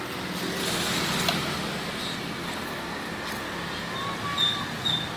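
Water pouring and splashing in a plastic tub as slaughtered catfish are washed by hand, over a low steady hum. A few short high chirps come about three and a half to four and a half seconds in.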